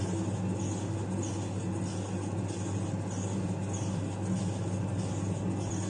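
Electric wet grinder running steadily as it grinds soaked rice into murukku batter. There is a constant motor hum and a soft swish that repeats about once a second as the stones turn in the drum.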